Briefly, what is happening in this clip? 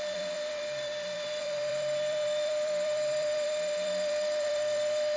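CNC router spindle running with a steady high whine as it cuts a white-faced board, under a lower motor hum that slides up and down in pitch as the machine's axes move.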